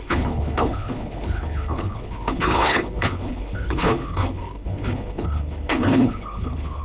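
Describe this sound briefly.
Steel ladle stirring and scraping through chayote masala in a metal pot, clinking against the pot's sides many times, with a few longer scrapes. Ground coconut paste has just been added to the frying vegetables, and a light sizzle runs underneath.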